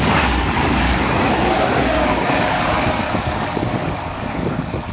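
TGV Duplex double-deck high-speed train passing at speed close by: a loud rush of air and wheel-on-rail noise that fades after about three seconds as the tail end draws away.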